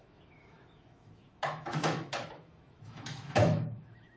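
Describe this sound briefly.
A series of household knocks and thuds in two clusters.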